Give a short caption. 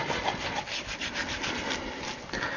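Kitchen knife slicing through raw beef fat on a wooden cutting board in quick scraping strokes.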